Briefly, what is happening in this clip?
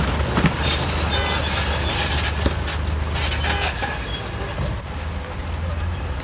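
Heavy diesel trucks and earthmoving machinery running with a constant low engine hum.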